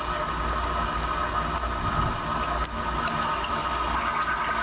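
Wire EDM auto-threading: a steady rush of the water jet shooting from the upper guide down to the lower guide to carry the brass wire through, with the machine's pump running.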